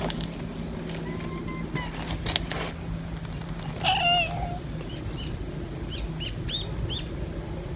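A cat meows once, a short call about halfway through. A few light clicks come before it, and short high chirps near the end.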